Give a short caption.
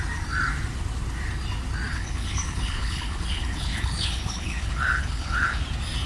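Small birds chirping, with short separate calls scattered throughout, over a low steady rumble.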